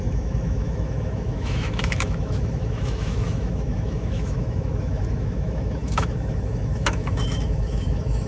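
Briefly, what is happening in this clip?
A steady low rumble under light metallic clinks and taps as a kettle, a wire coffee dripper and a stainless steel mug are handled while making pour-over coffee.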